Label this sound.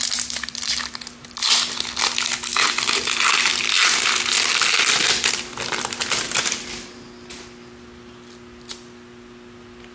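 card pack wrapper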